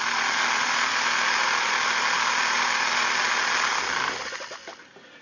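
A small electric power tool, used to clean the outside of a ratchet wrench, runs steadily. About four seconds in it is switched off and winds down over about a second.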